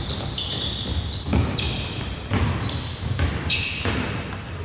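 Basketball being dribbled on a hardwood court, a sharp knock about once a second, with repeated short high squeaks of sneakers on the floor, in a large, empty sports hall.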